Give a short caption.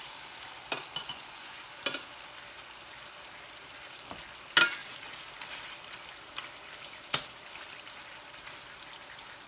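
Beef sizzling steadily in a stainless steel skillet as it is stirred.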